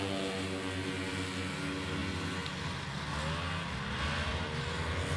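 A pack of vintage two-stroke racing snowmobiles at full throttle, passing close by and pulling away. Several engines run at once at different pitches, and their notes bend and slide as they go by.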